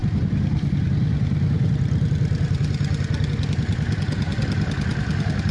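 Motorcycle engines running steadily at low revs close by, an even low engine drone with no revving.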